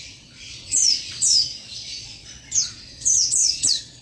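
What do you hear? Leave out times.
Male white-eye (pleci buxtoni) singing a fast, continuous run of high, thin chirps, each note sliding down in pitch: a male calling out to a rival. A few faint clicks come in among the notes.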